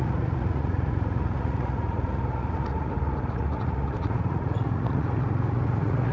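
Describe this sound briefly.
Honda RS150R's 150 cc single-cylinder four-stroke engine running steadily under way, with road and wind rumble.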